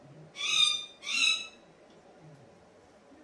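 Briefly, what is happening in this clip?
Cockatoo calling: two short, loud, high-pitched calls in quick succession.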